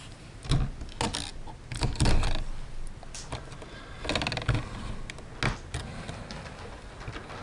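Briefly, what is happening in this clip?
Wire strippers and pliers clicking and rattling as electrical wire is worked at a plastic outlet box, with scattered sharp clicks and knocks at uneven intervals.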